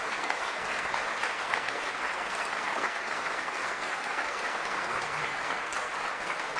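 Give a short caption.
Audience applauding steadily and without a break.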